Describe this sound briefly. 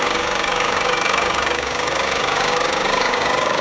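SIP 16-inch parallel-arm scroll saw with a 90-watt motor running steadily, its blade driving up and down as it cuts through a thick block of wood.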